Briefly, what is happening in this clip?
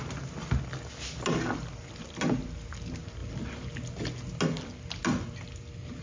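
Wooden spatula stirring a wet stew of ground pork, squash and string beans in a wok, with liquid sloshing and about eight sharp knocks and scrapes of the spatula against the pan.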